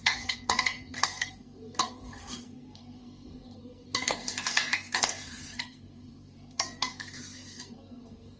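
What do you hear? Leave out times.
Steel spoon scraping and knocking against the inside of a stainless steel mixer-grinder jar to get the ground coconut paste out.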